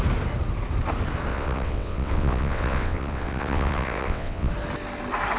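Wind buffeting a mountain biker's action-camera microphone at speed, over the low rumble of tyres rolling on a packed dirt trail.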